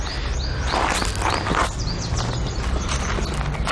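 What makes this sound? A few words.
footsteps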